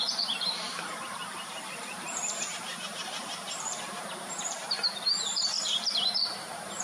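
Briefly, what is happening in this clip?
Painted bunting singing.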